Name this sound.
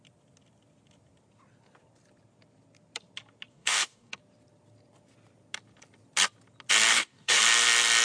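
hammer and drill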